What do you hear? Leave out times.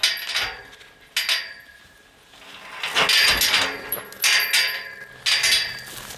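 Metal tube farm gate clanking and ringing as a hiker climbs over it: about ten knocks from boots and hands on the bars.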